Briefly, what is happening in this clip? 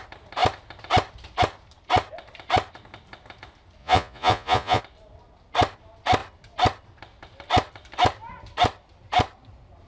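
Ares Amoeba AM-013 electric airsoft rifle firing single shots in semi-auto, about twenty sharp cracks in quick irregular strings.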